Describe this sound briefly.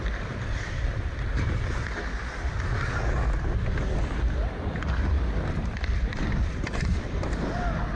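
Ice hockey play heard from an action camera on the rink: skates scraping the ice and sticks and puck clacking, over a steady low rumble of air on the microphone, with players' voices calling out.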